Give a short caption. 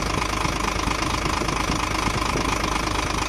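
CNHTC HOWO 371 truck's diesel engine idling steadily with a knock, which the owner puts down to fuel knocking.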